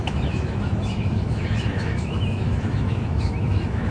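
Outdoor ambience: a steady low rumble with a few short bird chirps scattered through it.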